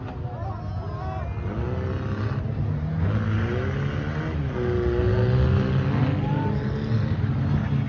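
Engines of several old demolition-derby cars running and revving as they manoeuvre, their pitch rising and falling.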